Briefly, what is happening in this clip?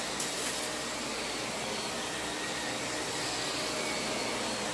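Shark Rotator upright vacuum cleaner running steadily as it is pushed over plush carpet, a constant motor hum with a high whine.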